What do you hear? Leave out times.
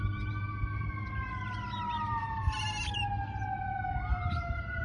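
Several sirens wailing at once, each pitch slowly rising and falling, over a low steady rumble.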